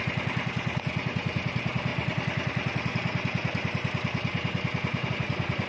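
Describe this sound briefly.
The small engine of an outrigger fishing boat running steadily under way, with a fast, even exhaust beat.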